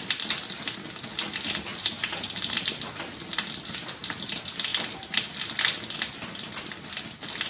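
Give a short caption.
Water from a spout pouring and splashing into a full tub of water: a steady, dense patter of small splashes.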